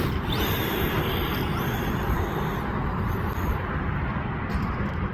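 RC car motor whining, with quick high glides in pitch as the throttle changes, and its tyres churning through loose sand over a steady noisy rush. The sound eases off gradually as the car pulls away.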